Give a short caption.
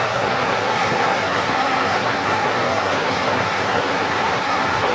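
Steady running noise of a public bus heard from inside the cabin as it drives along the road: engine and tyre noise blending into one even drone.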